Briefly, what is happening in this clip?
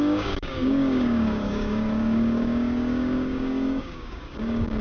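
Naturally aspirated 2.8-litre VR6 in a Golf 4 Cabrio accelerating hard, heard from inside the open-top cabin.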